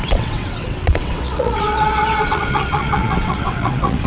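Chickens clucking faintly in the background, a quick run of clucks starting about one and a half seconds in. Two soft knocks come in the first second or so.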